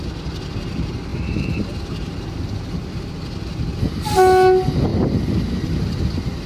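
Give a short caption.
Class 50 diesel locomotives' English Electric V16 engines running with a deep rumble as the loco-hauled train crawls slowly through the station.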